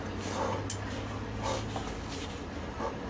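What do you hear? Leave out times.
A man grunting and breathing hard with effort during a near-maximal one-handed pinch-grip lift of a 51.7 kg load on a 40 mm block.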